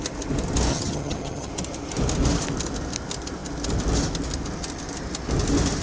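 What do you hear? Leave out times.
A train running along the track, heard from inside the locomotive cab.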